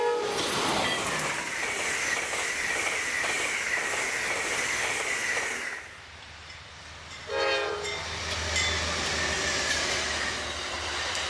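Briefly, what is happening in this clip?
Amtrak passenger train horn sounding four long blasts, one dropping in pitch as the train goes by.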